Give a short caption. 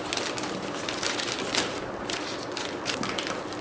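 Newspaper rustling and crinkling as it is wrapped and pressed by hand around a paper form, with a few sharper crackles.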